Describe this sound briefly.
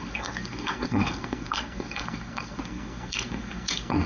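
Close-miked eating of crispy fried meat: chewing and lip smacking, with irregular sharp wet mouth clicks and the sucking of licked fingers.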